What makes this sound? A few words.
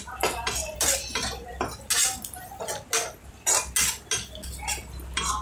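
spatula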